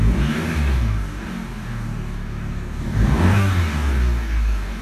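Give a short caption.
Opel Astra H's 1.4-litre Z14XEP four-cylinder petrol engine starting.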